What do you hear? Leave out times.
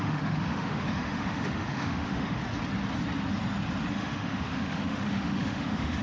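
Steady street traffic noise, led by a motor vehicle engine idling close by, with a constant low rumble.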